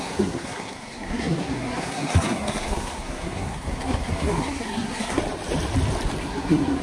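Wind buffeting the microphone in uneven gusts, over water lapping and splashing against a small boat's hull.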